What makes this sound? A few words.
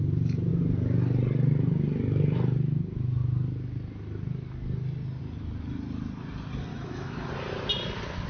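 motorcycle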